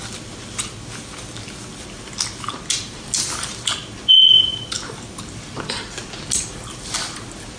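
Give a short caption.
A person chewing and eating a seafood boil close to the microphone: scattered short smacks and clicks of chewing.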